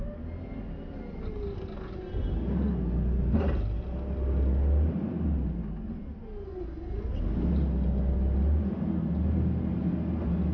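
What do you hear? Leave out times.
Toyota counterbalance forklift at work.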